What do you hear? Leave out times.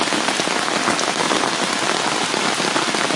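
Heavy rain falling steadily on forest foliage and stone, a dense even hiss of countless drops that does not let up.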